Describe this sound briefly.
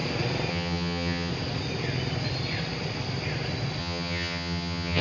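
Woodland ambience: a steady high insect drone over a low rumble, with faint short falling chirps.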